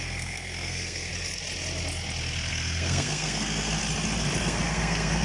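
An engine running steadily in the background as a low hum, its tone shifting about three seconds in.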